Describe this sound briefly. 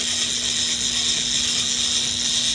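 Tiny motor and gear train of a Tomytec N-scale model bus running, a steady high-pitched whir as the bus drives along its roadbed.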